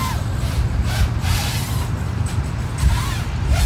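Wind buffeting the phone's microphone, with the faint whine of a small racing quadcopter's motors rising and falling in pitch as the throttle changes.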